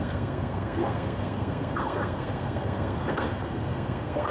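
Long-handled scrub brush sweeping standing rainwater out of a tiled ledge: four swishes and splashes, the loudest a little past halfway, over a steady hiss of rain.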